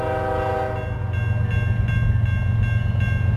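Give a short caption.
Air horn of an approaching Canadian Pacific GE ES44AC locomotive sounding a series of long blasts for a road crossing.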